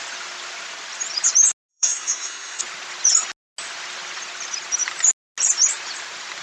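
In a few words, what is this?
bird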